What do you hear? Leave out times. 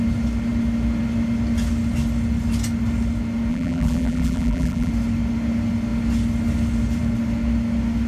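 Diesel-electric locomotive heard from inside its cab while rolling slowly: a loud, steady engine hum over a low rumble.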